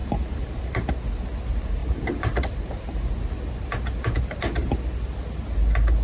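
Stylus tip tapping and clicking on a tablet's glass screen during drawing strokes: about ten faint, sharp taps in irregular clusters.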